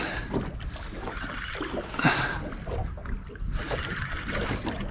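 Sea water washing and slapping against the hull of a small boat, swelling twice (at the start and about two seconds in), over a low wind rumble.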